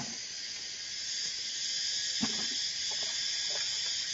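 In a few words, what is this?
insects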